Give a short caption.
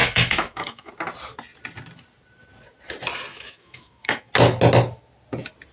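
Small hard-plastic toy kitchen pieces (tiny pots, pans and cups) being set down one at a time on a table: a series of knocks and light clatters.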